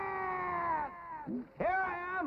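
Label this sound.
gunshot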